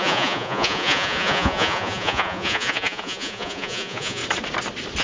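Brown paper being handled and written on with a felt marker: rustling and many short scratches and clicks over a crowd's background noise.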